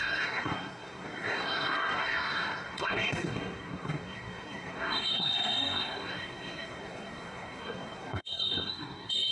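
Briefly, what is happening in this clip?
Live pitch-side sound of a youth football match: boys shouting to each other across the field, with several short, shrill whistle blasts.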